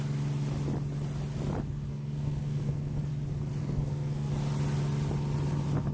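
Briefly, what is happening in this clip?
Steady hum of a boat engine out on the river, under wind gusting on the microphone and choppy river waves washing against a stone embankment.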